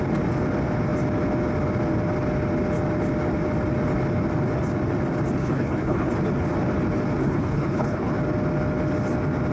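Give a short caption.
Cabin noise inside a Swiss Bombardier CS100 (Airbus A220-100) climbing after takeoff: its Pratt & Whitney PW1500G geared turbofan engines and the rushing air make a steady, even noise, with a constant hum held above it.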